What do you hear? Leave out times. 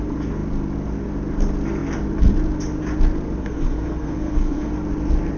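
A steady low hum, broken by scattered clicks and knocks.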